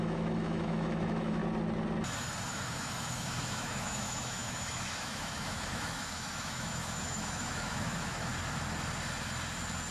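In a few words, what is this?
engine hum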